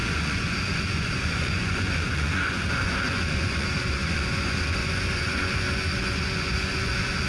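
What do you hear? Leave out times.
Motorcycle engine running steadily at cruising speed, with wind rushing over the microphone.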